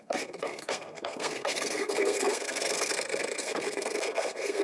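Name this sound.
rubbing on wood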